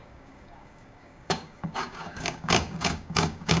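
Cucumber grated on a flat metal hand grater: quiet for about a second and a half, then quick rasping strokes, about four a second.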